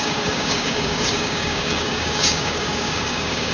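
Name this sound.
room tone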